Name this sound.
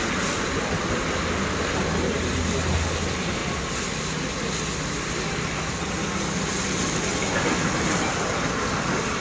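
traffic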